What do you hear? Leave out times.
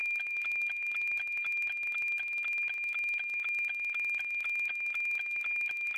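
FM-demodulated APT signal from the NOAA-19 weather satellite: a steady high tone with a fast, regular ticking pattern riding on it. This is the image data being received live.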